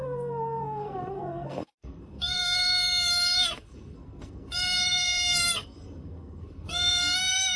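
A cat's drawn-out meow falling in pitch. About two seconds in it cuts off, and a tabby cat gives three long, loud, steady meows, each about a second long with short pauses between.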